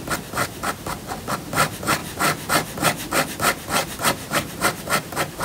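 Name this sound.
pen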